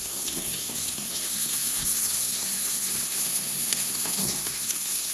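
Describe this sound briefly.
Hot dogs frying on a flat griddle, a steady sizzle of fat bubbling around them, with a few faint clicks as they are rolled over.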